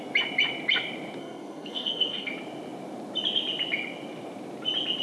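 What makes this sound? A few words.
bird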